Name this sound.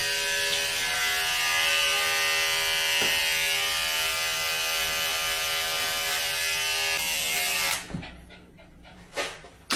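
hair clippers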